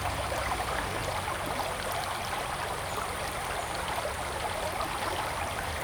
中路坑溪, 桃米里 Puli Township - streams
streams sound
Zoom H2n MS+XY
Nantou County, Puli Township, 投68鄉道73號, 5 May